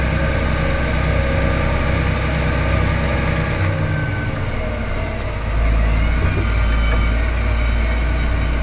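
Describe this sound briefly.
John Deere tractor's diesel engine running steadily while driving through snow.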